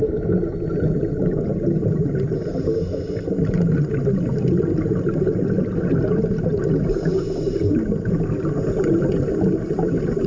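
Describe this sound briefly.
Steady, muffled underwater rumble and gurgle of water and scuba exhaust bubbles, heard from underwater.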